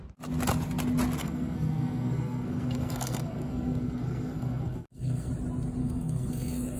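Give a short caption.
Steady low hum of a supermarket's frozen-food aisle, with a few brief clicks and knocks from handling, broken by sudden cuts.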